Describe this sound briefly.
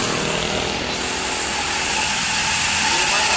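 Intercity coach bus engine pulling up a hill toward the listener, growing louder, with motorcycles and other road traffic passing.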